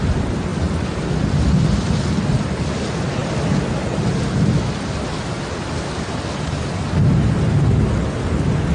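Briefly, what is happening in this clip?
Heavy rain falling steadily on concrete pavement, a dense hiss of drops splashing on the wet ground.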